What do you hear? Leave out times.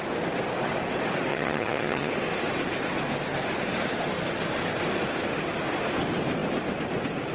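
Autorack freight cars rolling past on steel wheels, a steady noise of wheels running over the rails.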